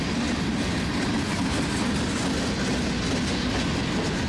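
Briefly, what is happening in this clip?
Freight cars of a Norfolk Southern mixed freight train rolling past: a steady, loud rumble of steel wheels on rail with clattering over the track.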